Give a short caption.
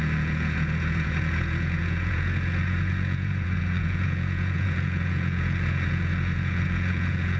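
Dirt-track race car's engine running hard and steadily at a fairly even pitch, heard from inside the cockpit while lapping the track.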